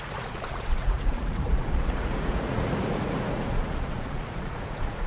建農里, Taitung City - waves and Brook
At the seaside, Sound of the waves, Brook, Very hot weather
Zoom H6 XY